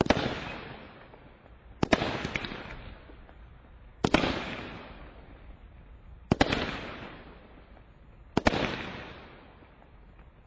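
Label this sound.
firework barrage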